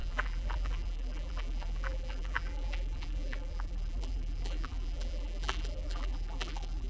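Scattered, irregular clicks of a computer keyboard and mouse, fairly faint, over a steady low electrical hum.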